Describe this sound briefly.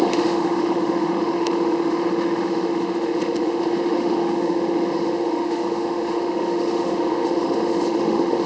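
LARC amphibious vehicle's diesel engine running at a steady, unchanging drone as it motors through shallow water toward the beach.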